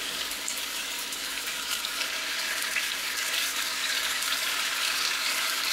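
Beef rouladen sizzling faintly in hot olive oil as they are laid into the pan to sear, the sizzle slowly growing louder as more go in.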